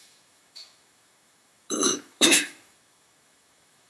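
A person makes two short throat sounds, like a cough or a throat-clear, in quick succession about two seconds in, against near-silent room tone.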